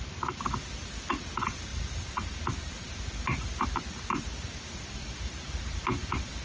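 Flux crackling and popping under a soldering iron tip as it reflows a solder joint on a circuit board: faint, irregular small pops, a few a second.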